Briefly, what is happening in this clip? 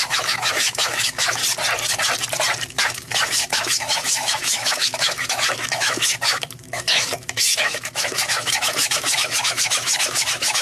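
Spoon stirring and scraping a thick, wet mixture of shredded cheddar, eggs and milk in a plastic mixing bowl.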